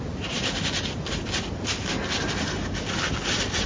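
An oversized paintbrush scrubbing acrylic paint onto thick painting paper in uneven back-and-forth strokes: a faint scratchy rubbing that starts about half a second in.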